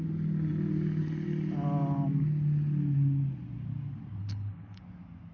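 A motor vehicle engine running loudly, its low hum sliding down in pitch and fading about three and a half seconds in, followed by two light clicks.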